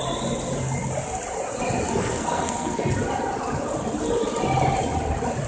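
Small fountain jets splashing steadily into a shallow pool of water.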